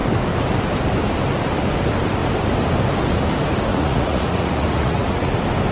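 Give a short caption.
Waterfall whitewater rushing down a rock chute, heard up close: a loud, steady, unbroken rush of water.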